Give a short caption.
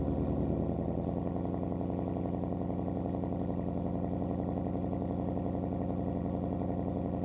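2015 Mustang GT's 5.0 L V8 revved in four quick throttle blips through an SLP Loud Mouth muffler delete.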